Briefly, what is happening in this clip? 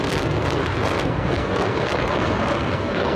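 Fighter jet flying past.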